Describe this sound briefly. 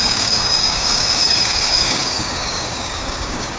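Electric angle grinder running with a steady high whine.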